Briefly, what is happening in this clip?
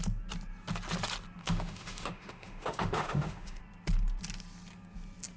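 Handling noises.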